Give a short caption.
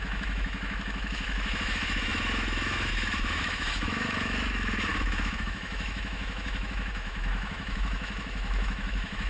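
Adventure motorcycle engine running as it picks along a rocky trail, its note rising and falling in several swells, with tyres crunching and the bike clattering over loose rock.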